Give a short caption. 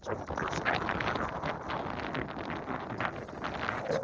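Soft outdoor hiss with a few faint knocks.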